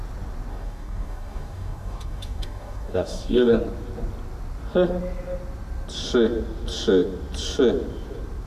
20 October Square, Srem - PA system test
a PA system being set on the square. sound guy testing the system by playing some king of horn sound through it and talking into the microphone. (Roland R-07 internal mics)
Śrem, Poland